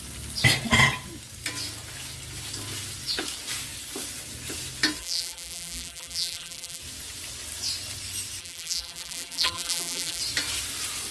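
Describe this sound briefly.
Ground pork and julienned carrots sizzling in a nonstick wok while a wooden spatula stirs and scrapes through them, with irregular clicks against the pan.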